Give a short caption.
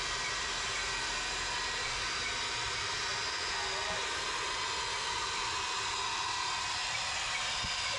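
Electric drive motors and gearboxes of a toy RC excavator whirring steadily as it runs on its tracks.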